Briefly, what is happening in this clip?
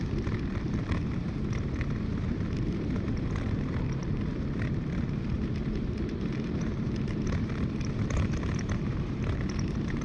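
Wind buffeting the microphone of a camera riding on an open two-wheeler in motion, a steady rumbling rush full of crackles, with the vehicle's engine humming steadily underneath.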